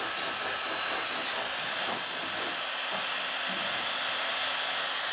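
Electric heat gun blowing steadily, its hot air aimed at a thin wooden strip to soften the wood for bending around a form.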